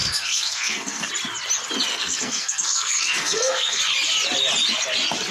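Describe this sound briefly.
Many caged songbirds chirping and twittering at once, a dense chatter of short, high calls overlapping throughout.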